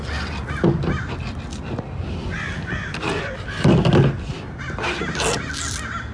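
Crows cawing repeatedly in the background. Two sharp clatters stand out, about a second in and about four seconds in.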